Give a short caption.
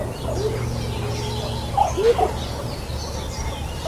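Birds calling.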